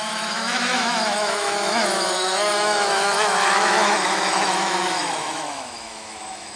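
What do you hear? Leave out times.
DJI Phantom quadcopter's motors and propellers buzzing.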